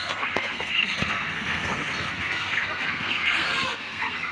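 A large flock of ayam kampung (Indonesian native village chickens) clucking and calling over one another in a steady, overlapping chorus.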